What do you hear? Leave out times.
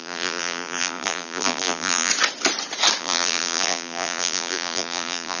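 Small cardboard box being opened and unpacked by hand: flaps and inner tray scraping, clicking and rustling in an irregular run of short rasps.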